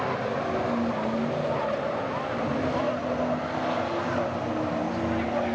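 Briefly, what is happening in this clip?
Pack of V8 saloon race cars running hard around a dirt speedway oval, a continuous engine din with individual engine notes rising and falling as the cars go through the turn.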